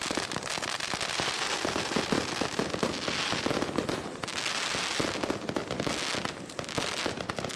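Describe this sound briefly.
Consumer fountain firework (1.4G, UN0336) burning: a continuous hissing spray of sparks thick with crackling pops.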